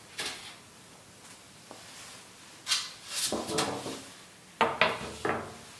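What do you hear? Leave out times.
Kitchen handling sounds: short knocks and clatters as a metal baking tray is lifted and set down on the worktop, with light taps from a metal scone cutter.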